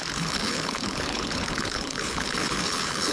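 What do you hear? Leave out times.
Rain falling on the river surface, with many small sharp taps of drops landing close by.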